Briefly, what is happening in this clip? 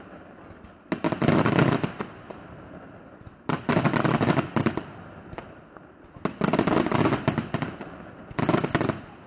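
Aerial firework shells in a daytime display.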